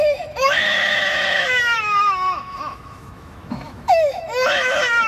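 Baby crying: two long wails, the first starting just after the start and falling in pitch as it fades, the second about three and a half seconds in.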